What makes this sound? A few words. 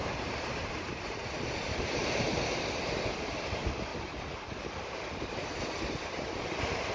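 ocean surf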